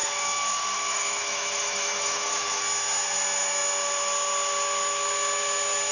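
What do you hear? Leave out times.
EXI 450 SE electric RC helicopter hovering: a steady high-pitched whine from its motor and drivetrain, mixed with rotor hum, the pitch shifting a little at times.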